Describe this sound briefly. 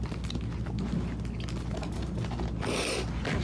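Miniature pinscher puppies scuffling about on crinkly puppy pads: many small taps and scrapes of paws.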